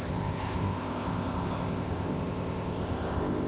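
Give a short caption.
Honda CBR500's parallel-twin engine running as the motorcycle rides on.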